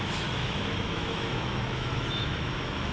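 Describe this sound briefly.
Steady outdoor ambience of road traffic: a continuous low rumble with a faint hiss above it.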